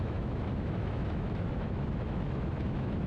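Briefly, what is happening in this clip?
Heavy wind buffeting the microphone over the steady running of a Mercury 60R outboard at speed, with water rushing past the small tunnel-hull boat.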